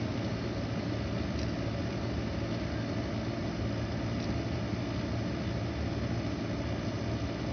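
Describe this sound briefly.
Car's engine and road noise heard inside the cabin while driving slowly, a steady low hum.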